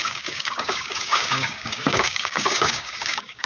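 Water splashing and trickling around a small fishing boat, with scattered irregular knocks and clicks.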